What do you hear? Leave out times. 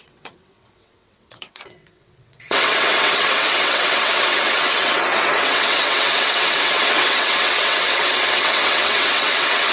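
Sharp metal clicks and taps as a screwdriver and pliers work at the swivel pad on a small vice's clamp screw.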